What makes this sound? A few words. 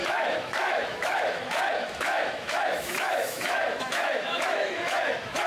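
crowd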